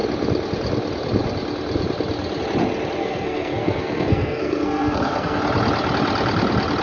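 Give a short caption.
Diesel engine of a trailer concrete pump running steadily.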